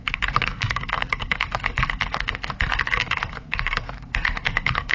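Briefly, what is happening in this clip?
Continuous typing on a FancyAlice 66 mechanical keyboard with a stacked acrylic case, lightly lubed JWK Epsilon linear switches and dye-sub PBT KCA-profile keycaps: a fast, steady run of key clacks with only brief pauses.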